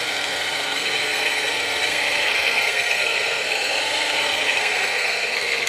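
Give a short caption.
Radio-controlled scale wheel loader whirring steadily as it drives, the sound of its small motors, gearing and hydraulics, with a low hum that dips briefly a few times.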